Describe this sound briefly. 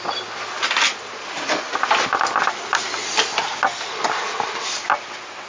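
Scattered light clicks and taps, some in quick runs of several and a few single sharper ones, over faint room tone.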